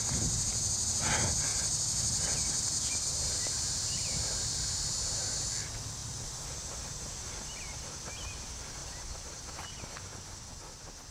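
Steady, high-pitched chorus of insects in a summer meadow, with a few short bird chirps; the insect sound drops to a fainter level about halfway through.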